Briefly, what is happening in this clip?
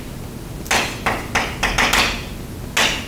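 Chalk writing on a chalkboard: a string of quick, irregular taps and short scratches as letters and words are written, with brief pauses between groups of strokes.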